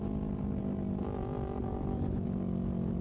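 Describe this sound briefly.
Motorcycle engine running under way.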